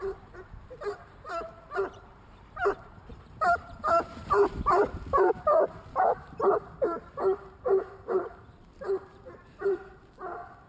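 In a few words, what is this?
dog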